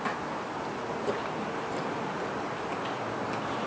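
Steady low hiss with a few faint, irregular small clicks scattered through it.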